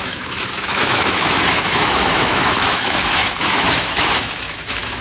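Packaging crinkling and rustling as it is handled and opened, in irregular bursts that are loudest about two and four seconds in.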